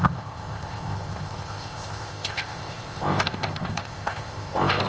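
Sailboat's inboard diesel engine idling steadily, with short sharp clatters at the bow about three and five seconds in as the anchor snubber is brought up.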